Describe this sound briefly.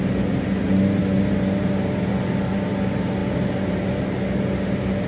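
Steady engine drone with a strong low hum and its overtones.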